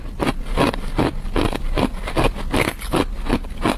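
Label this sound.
ice chewing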